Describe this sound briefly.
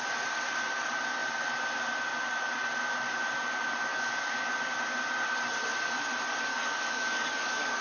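Cleaver chopping through corn cobs on a chopping board.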